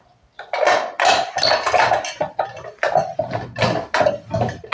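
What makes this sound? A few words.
iron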